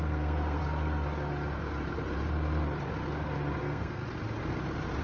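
Yamaha 25 hp outboard motor running steadily as the boat moves, a low engine drone over a rushing hiss; the drone eases slightly about three seconds in.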